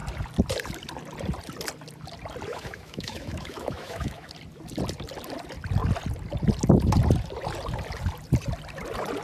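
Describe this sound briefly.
Water lapping and slapping against a sit-on-top kayak's hull as it moves across open lake water, with small irregular knocks and splashes.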